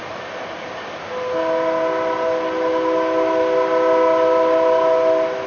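Diesel freight locomotive's air horn sounding one long blast of several notes at once, starting about one and a half seconds in and stopping near the end, over the steady rumble of the passing train.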